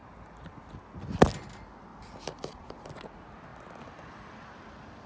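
A single sharp knock about one and a half seconds in, then a few faint clicks, over a low steady background rumble.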